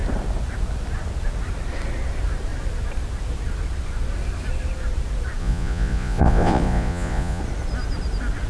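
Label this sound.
gunshot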